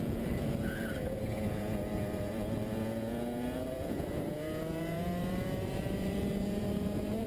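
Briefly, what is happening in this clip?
Rotax 125 cc two-stroke kart engine heard onboard at racing speed, its pitch climbing on the straights and falling away into the corners several times over.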